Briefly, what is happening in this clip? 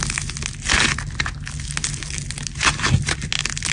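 Dried plaster clay being squeezed and torn apart by hand: a long run of dense crackling and tearing.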